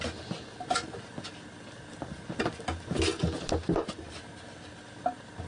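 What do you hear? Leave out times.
A kitten and an adult cat scuffling on a sofa.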